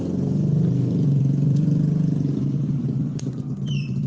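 Low rumble of a motor vehicle engine, swelling to its loudest in the middle and easing off again.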